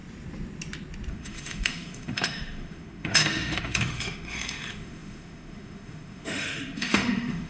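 Clattering and clinking of the plastic and metal parts of a mechanical coin-operated capsule vending machine being handled and opened, in several separate bursts; the longest rattle comes about three seconds in, another about six and a half seconds in.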